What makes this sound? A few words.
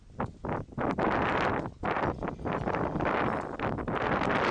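wind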